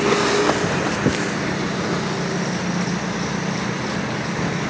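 Steady low outdoor street rumble with wind on the microphone, and a single sharp click about a second in.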